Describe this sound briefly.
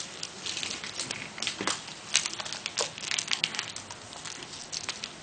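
Kitten playing with plush toys on a foam play mat: irregular soft taps, scuffles and rustles as it paws, pounces and pushes the toys around.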